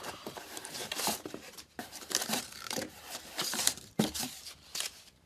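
Cardboard box and packaging rustling, scraping and crinkling, with a few sharp knocks, as the plastic-bodied sharpening machine is worked out of its box.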